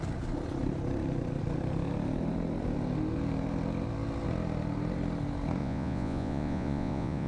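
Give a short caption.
Motorcycle engine running under way on a rough road, its note rising and falling with the throttle.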